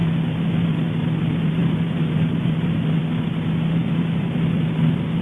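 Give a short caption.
A steady, unchanging low drone: a constant hum with an even rushing noise beneath it.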